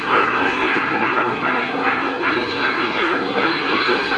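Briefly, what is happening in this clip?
Lionel O-gauge model trains running on the layout's track: a steady whirring of motors and wheels on the rails.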